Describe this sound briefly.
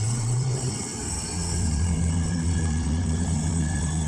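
Motors of an RS-100L vacuum emulsifying mixer running with a steady low hum as the agitator and wall scraper turn in the cream.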